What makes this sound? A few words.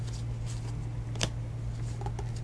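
trading cards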